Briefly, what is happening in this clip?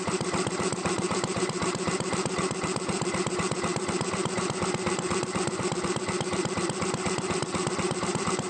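Kubota Auto Engine ON-type kerosene stationary engine (2.5–3 hp, rated 1600–1800 rpm) running steadily, with a fast, even firing beat.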